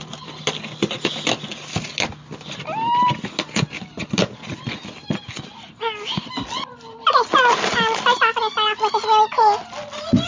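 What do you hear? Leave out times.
Packing tape being peeled and ripped off a cardboard box and the flaps pulled open: a run of sharp rips and crackles.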